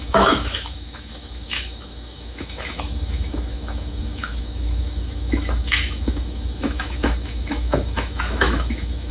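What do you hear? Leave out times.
Soft, close-miked chewing of chocolate cake, with scattered sharp clicks of a fork on a plate.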